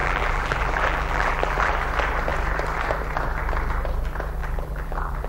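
Audience applauding, faint, thinning out into scattered claps and fading away toward the end.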